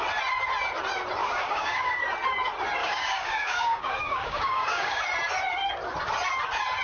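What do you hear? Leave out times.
A large flock of White Silkie bantam chickens clucking and calling all at once, many overlapping voices making a steady, continuous din.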